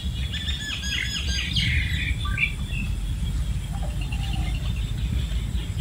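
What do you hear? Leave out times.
Birds chirping.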